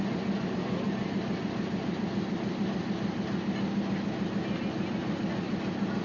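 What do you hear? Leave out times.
Sri Lanka Railways Class M10 diesel locomotive's engine running steadily at a standstill, a loud even drone.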